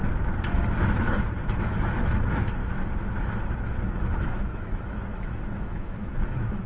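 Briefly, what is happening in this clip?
Wind buffeting the microphone: a low, gusty rumble that swells and eases.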